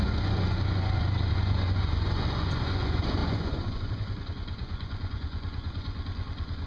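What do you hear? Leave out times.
Off-road vehicle engine running steadily while driving.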